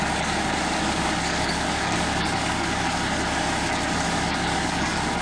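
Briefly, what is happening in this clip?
International DT466 7.6L inline-six turbo diesel in a bucket truck, idling steadily.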